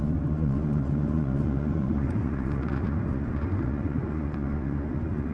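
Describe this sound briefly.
Jet airliner cabin noise while taxiing: a steady rumble of the idling engines and the wheels rolling on the taxiway.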